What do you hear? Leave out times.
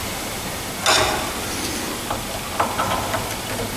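A few faint, scattered clicks and taps, about five in all, from a screwdriver and a cable plug knocking against the parts inside an open smoke detector's housing as the plug is lined up with its connector.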